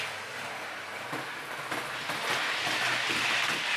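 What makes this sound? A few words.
model train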